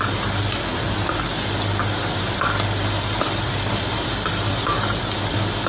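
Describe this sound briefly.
Metal slotted spatula clicking and scraping against a steel wok and a plastic tray as diced pineapple is pushed into a sauce and stirred.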